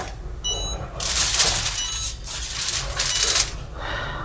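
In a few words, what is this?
aluminium foil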